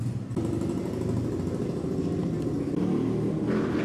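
A motor vehicle's engine running close by, louder from about half a second in, with a rise in noise about three and a half seconds in.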